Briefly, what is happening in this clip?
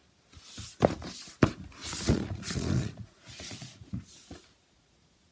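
Close handling noise of a person moving beside the microphone.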